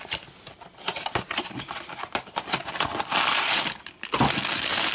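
Cardboard blind box being opened by hand, with small clicks and scrapes of the flaps, then a foil bag crinkling loudly from about four seconds in as it is pulled out of the box.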